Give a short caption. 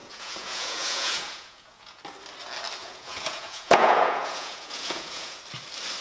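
Plastic packing bags crinkling and rustling as packing is pulled from a cardboard box.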